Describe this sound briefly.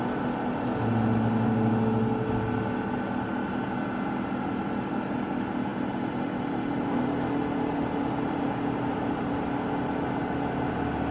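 1995 Soraluce Soramill bed milling machine running under power: a steady machine hum with several whining tones that hold pitch.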